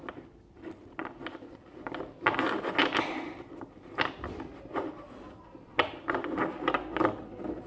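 A stack of football trading cards being handled and shuffled into order by hand, giving irregular card flicks, taps and rustles, busiest near the middle and again towards the end.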